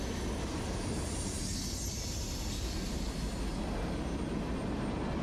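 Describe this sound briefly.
Tank cars of a CSX freight train rolling past close by: a loud, steady rumble of steel wheels on the rails.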